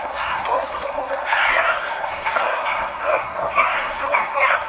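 A pack of rabbit hounds baying continuously on a rabbit's track, several dogs' yelping calls overlapping: the sign that the pack is running the rabbit.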